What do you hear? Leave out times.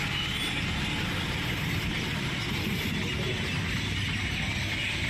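Outdoor traffic ambience: a steady low rumble and hiss of vehicles around a road.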